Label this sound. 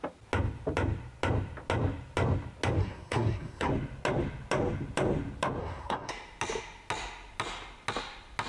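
hammer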